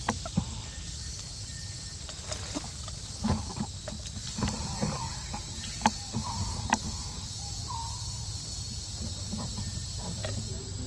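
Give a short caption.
Steady high-pitched drone of forest insects.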